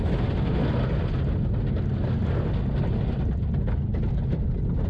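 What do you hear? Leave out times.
Toyota GR Yaris's turbocharged three-cylinder engine pulling hard on loose gravel, heard from inside the cabin. The engine pitch climbs again and again as the car accelerates. A heavy rumble of tyres on gravel runs underneath, with frequent clicks of stones striking the underbody.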